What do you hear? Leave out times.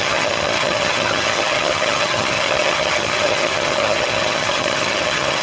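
Steady splashing and hiss of a pond fountain's spray jet falling back onto the water.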